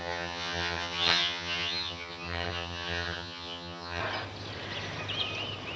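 Outdoor birdsong: short whistled chirps that rise and fall, a cluster a little after a second in (the loudest note among them) and another near the end, over a steady low hum.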